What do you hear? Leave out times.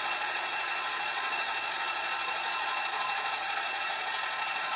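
Starter motor cranking a Porsche 912 flat-four engine with a steady whine, pumping fresh oil through it to prime the oil system and build oil pressure.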